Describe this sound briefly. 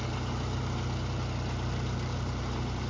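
John Deere 5055E turbo three-cylinder diesel tractor engine running steadily while powering a pipeline trench-digging machine.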